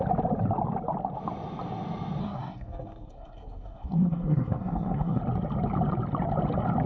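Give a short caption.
Scuba diver breathing through a demand regulator, recorded from a head-mounted camera.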